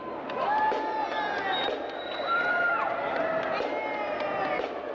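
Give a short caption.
Marching drumline keeping time between cadences.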